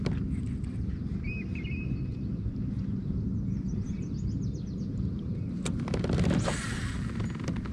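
Birds chirping a few times over a low steady rumble, with scattered clicks and a brief rushing noise about two-thirds of the way through.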